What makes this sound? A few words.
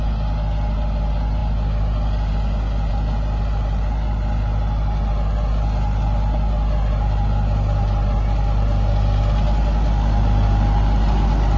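tractor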